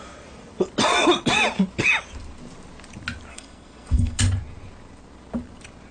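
A man coughing several times in quick succession and clearing his throat, about half a second in. About two seconds later comes a single sharp knock.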